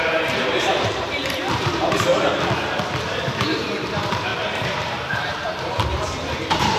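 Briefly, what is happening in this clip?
Balls bouncing and thudding on a sports hall's hard floor, under a continuous babble of voices that echoes around the hall.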